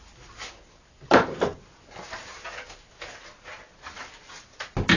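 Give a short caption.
A few knocks and clunks of handling in a quiet workshop.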